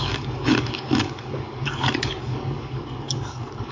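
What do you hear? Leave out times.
Freezer frost being bitten and chewed close to the microphone: irregular crisp crunches throughout.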